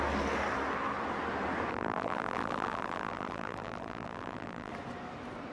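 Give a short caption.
Street traffic: a car passes close by.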